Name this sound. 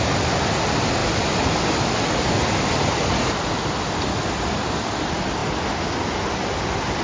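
waterfall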